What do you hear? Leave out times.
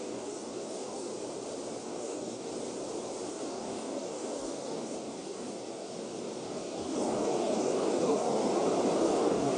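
Steady rush of a fast whitewater river.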